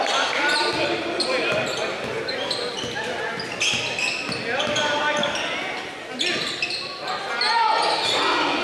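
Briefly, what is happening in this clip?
Live gym sound of a basketball game: a basketball dribbled on a hardwood court in repeated sharp bounces, over indistinct voices of players and spectators.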